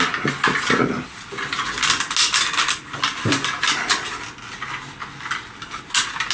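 Hard plastic parts of a Transformers G1 Powermaster Optimus Prime toy clicking and clattering as it is handled and its pieces are shifted and pushed into place, with irregular sharp clicks, the loudest about two and five and a half seconds in.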